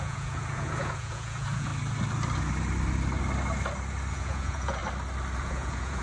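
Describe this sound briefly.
Heavy diesel engine of a bulldozer at work, the engine note swelling and easing several times as it takes load.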